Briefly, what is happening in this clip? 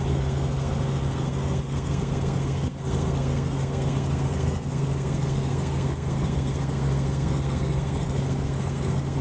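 Helicopter in flight heard from inside the cabin: a loud, steady drone of rotor and engine with a strong low hum.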